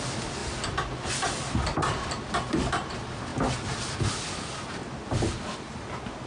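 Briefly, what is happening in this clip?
Handling noise at a workbench: scattered light knocks and clatter of things being picked up and set down.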